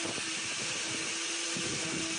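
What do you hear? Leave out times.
Handheld electric power tools working pine. For most of the time a small high-speed motor tool runs steadily under load, a rotary tool with a sanding drum grinding into the wood.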